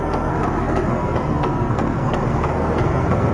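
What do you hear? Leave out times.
Mercedes-Benz Actros 3341 truck's V6 diesel engine running under load as the truck drives a rough dirt track, heard from inside the cab.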